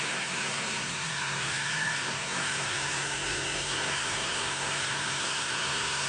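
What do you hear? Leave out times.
Brushless Ryobi HP cordless jigsaw running continuously as it cuts through a 2x4 on orbital setting 1, the blade stroking steadily through the wood.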